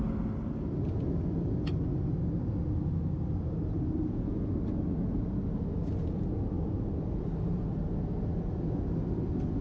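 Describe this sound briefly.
Steady low rumble of an Airbus A330-200 in cruise, engine and airflow noise heard from inside the cabin, with a few faint clicks.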